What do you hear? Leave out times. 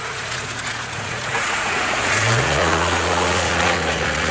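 Dacia Duster 4x4's engine pulling under load off-road.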